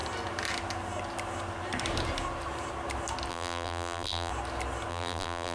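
Scattered small plastic clicks and scrapes of a GAN Skewb M Enhanced's corner piece being handled and pried apart, the sharpest click about three and a half seconds in, over a steady low background hum.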